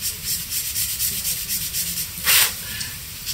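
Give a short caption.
Paper blending stump rubbing charcoal into drawing paper: a faint, fine rubbing with small irregular strokes.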